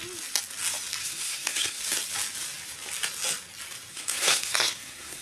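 Plastic bubble wrap being pulled off a cardboard box and crumpled by hand, crinkling and crackling in irregular bursts. The loudest bunch of crackles comes near the end.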